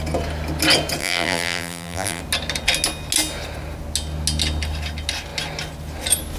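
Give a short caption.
Steel bolts, nuts and a steel extension bar of a motorcycle dolly frame being handled and fitted by hand, with irregular small metallic clinks, taps and clicks.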